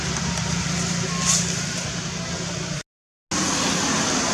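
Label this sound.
background noise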